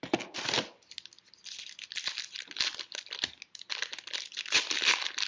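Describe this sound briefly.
Foil trading card pack wrapper being torn open and crinkled by hand, in three spells of crackling.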